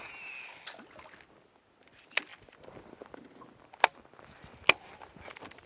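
A fishing reel's spool whirring briefly with a falling pitch as a lure is cast, then three sharp clicks about two and a half, four and five seconds in as the lure is worked on the water.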